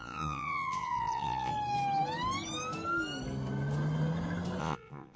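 Police car siren on the wail setting, one slow fall in pitch and then a rise, with the car's engine note climbing as it accelerates away. The sound cuts off abruptly near the end.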